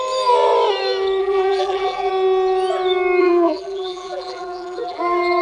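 Several canines howling together in long, overlapping howls, each held steady and then dropping in pitch as it ends.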